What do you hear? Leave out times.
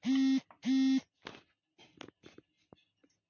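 Knife clicking against a wooden chopping board as tomatoes are cut, with small handling noises.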